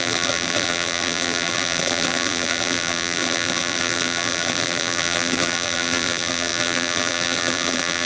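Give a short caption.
Steady hum and water noise of a reef aquarium's running equipment: pumps circulating the water, with a low steady hum underneath.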